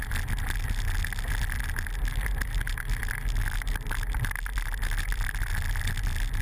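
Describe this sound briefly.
Steady wind rumble on the microphone of a camera riding on a moving bicycle, over the noise of tyres rolling on a gravel road.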